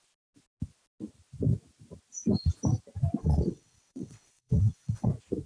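Ballpoint pen writing an equation on paper over a clipboard: irregular soft low taps and strokes. A few faint high chirps come about halfway through.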